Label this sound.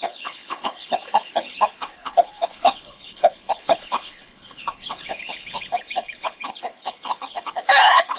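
chicken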